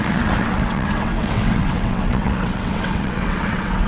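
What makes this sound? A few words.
fishing reel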